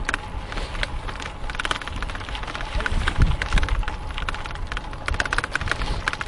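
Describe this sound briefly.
A bicycle ridden over a bumpy dirt path: rapid, irregular clicking and rattling over a low rumble.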